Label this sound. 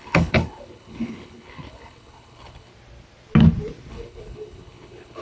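plastic tank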